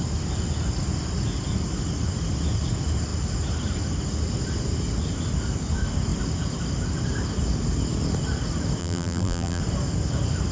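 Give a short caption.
Evening chorus of crickets and other insects, a steady high trilling.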